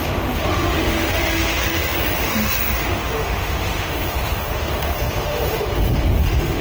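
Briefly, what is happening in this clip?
Riding a bicycle along a smooth paved path: a steady rumble of wind on the microphone mixed with tyre noise.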